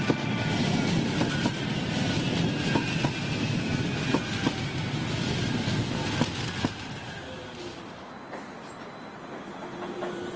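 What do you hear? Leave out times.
Manchester Metrolink M5000 tram wheels squealing on a curve, a high ringing squeal that slowly falls in pitch.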